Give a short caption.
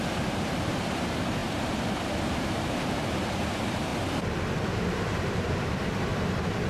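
Large waterfall pouring heavily over rocks.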